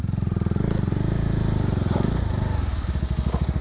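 Single-cylinder sport motorcycle engine running off-road, a steady rapid pulsing from the exhaust that dips briefly about two and a half seconds in.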